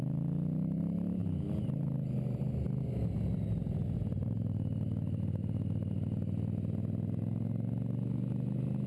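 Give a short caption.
Motorcycle engines running loud, their pitch rising and falling as they accelerate and ease off.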